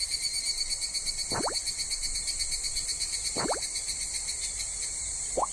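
Night-time insect ambience: a steady, fast-pulsing high buzz like crickets, with a short rising call about every two seconds.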